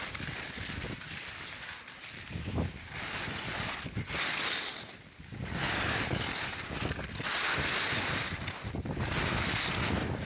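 Skis scraping and hissing over packed snow on a downhill run, the hiss swelling in several surges in the second half, with wind buffeting the microphone underneath.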